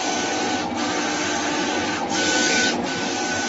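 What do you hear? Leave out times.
Homebuilt CoreXY 3D printer's stepper motors whining as they drive the print head around in quick test moves, the pitch changing from one move to the next. The sound drops out briefly between moves many times, with several louder stretches of faster travel.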